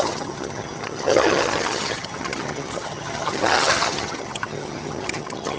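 A hooked redfish thrashing at the surface beside the boat: three bursts of water splashing, about two seconds apart.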